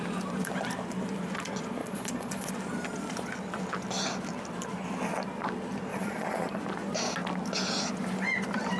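Close-up mouth sounds of a person eating chicken biryani by hand: chewing and wet lip-smacking with scattered short clicks, one sharper click about three quarters of the way through. A steady low hum runs underneath.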